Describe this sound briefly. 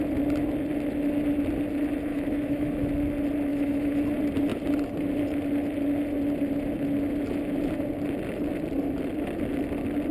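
Dog scooter rolling at a steady pace over snow-covered pavement: a constant rolling noise from its tyres with a steady low hum.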